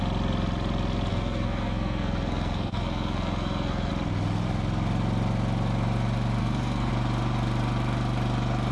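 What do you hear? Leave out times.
Predator 5000 inverter generator's engine running steadily on gasoline.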